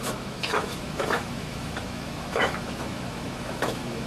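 A handful of short, irregular clicks and knocks, about six in four seconds, over a faint steady low hum.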